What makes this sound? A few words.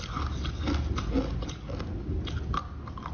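ice chewing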